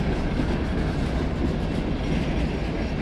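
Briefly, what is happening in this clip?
Freight train cars rolling past close by: a steady, loud rumble of steel wheels on the rails.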